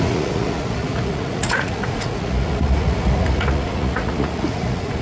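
A few light plastic clicks and taps from stiff wire connectors being worked loose from a mower handle's switch wiring, over a steady low background hum.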